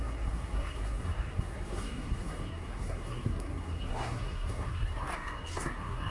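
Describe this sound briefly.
A car passing on the road beside the pavement.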